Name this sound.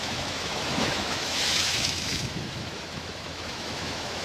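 wind and waves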